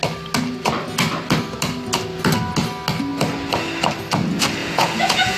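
Wooden pestle pounding peanuts in a wooden mortar, a steady rhythm of about three dull knocks a second as the nuts are crushed.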